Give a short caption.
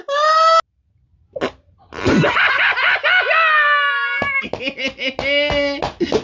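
Men laughing hysterically.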